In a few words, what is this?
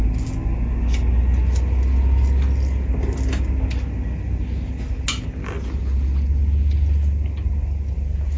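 bracelets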